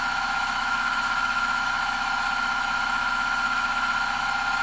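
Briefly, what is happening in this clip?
A steady, unchanging machine hum with a constant whine that does not vary in pitch or level.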